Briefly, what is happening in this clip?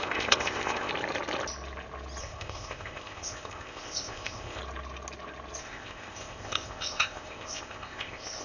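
Braised fish sauce simmering and bubbling in a pot, with light scattered clinks of a utensil against the cookware.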